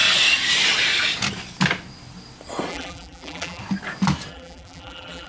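Plastic Lego Technic model being handled and set down: a rubbing scrape for about two seconds, then several short clicks and knocks of plastic parts.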